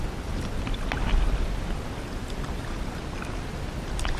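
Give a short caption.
Kayak paddle strokes.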